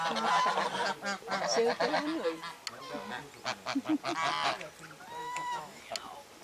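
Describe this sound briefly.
A small flock of white domestic geese honking and gabbling close by, in many short repeated calls that overlap one another.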